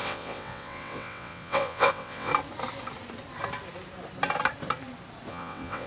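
Cast iron skillet being set onto a stainless steel wood-burning camp stove: a series of sharp metallic knocks and clinks as the pan settles on the stove top, loudest about one and a half seconds in.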